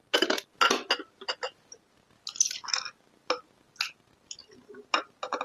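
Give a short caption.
Metal spoon clinking and scraping against glass bowls while scooping wet green lod noodles from one bowl into another: a string of short, sharp, irregular clinks and scrapes.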